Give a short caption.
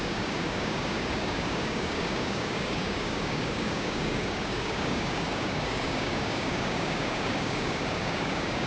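Glacial meltwater torrent rushing and cascading into a rock pothole in a narrow gorge: a steady, unbroken rush of white water.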